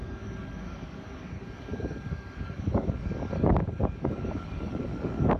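Wind buffeting the microphone: a steady low rumble, with stronger, irregular gusts from about one and a half seconds in.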